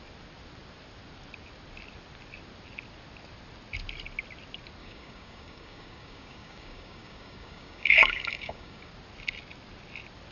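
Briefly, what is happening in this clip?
Handfuls of corn kernels and cat kibble splashing into the water, heard through an underwater camera.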